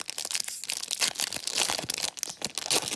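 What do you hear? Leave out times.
A foil trading-card pack wrapper being torn open and crinkled in the hands, a dense run of crackling.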